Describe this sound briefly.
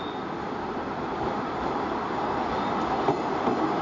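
KiHa 40-series diesel railcars running into a station platform: engine and running noise build up as the train nears, with sharp clicks from the wheels.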